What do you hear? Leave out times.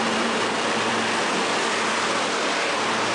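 R160 subway train pulling into an underground station alongside the platform: a loud, steady rumble of wheels on rail with a low hum underneath.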